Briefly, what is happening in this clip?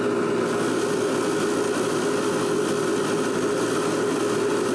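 Bench grinder with a wire wheel running at speed, a steady loud hum.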